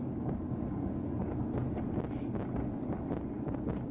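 Road noise inside a moving car's cabin: a steady low rumble with many small knocks and rattles as the car rolls over rough, patched pavement.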